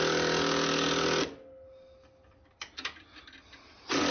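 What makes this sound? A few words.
impact driver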